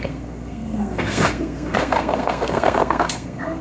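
Cardboard cereal boxes being handled and swapped, with a few light knocks and rustles.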